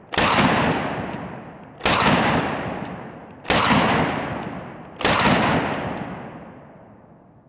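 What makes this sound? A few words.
pistol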